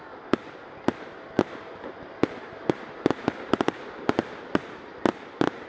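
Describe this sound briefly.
An aerial fireworks display: sharp shell bursts coming faster and faster, building into a dense, continuous crackling barrage, the closing finale of the show.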